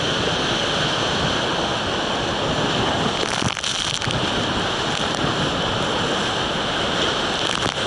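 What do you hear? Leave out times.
Whitewater rapid on the Colorado River rushing loudly and steadily around a raft.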